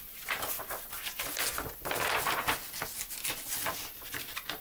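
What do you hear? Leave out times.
Paper and a picture book being handled: a few light taps.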